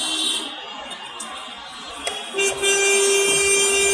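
A vehicle horn honking in traffic: a short honk at the start, then a long, steady honk that begins a little after halfway.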